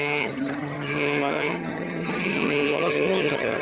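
Cattle lowing in long, drawn-out calls, over people talking.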